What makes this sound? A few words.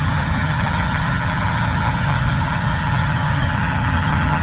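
tractor engine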